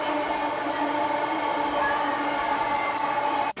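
JFK AirTrain car in motion, heard from inside: steady running noise with a whine of several held tones from its linear-induction drive. The sound drops out for an instant near the end.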